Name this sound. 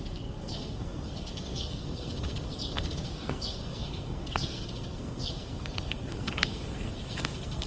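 bird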